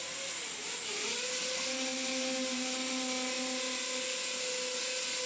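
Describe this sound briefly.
A loud electric motor running steadily with a strong hissing rush.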